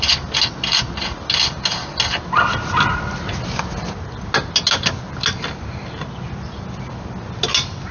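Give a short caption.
Socket ratchet clicking in quick runs as lug nuts are run down and snugged on a steel wheel, with a few louder single metal clacks.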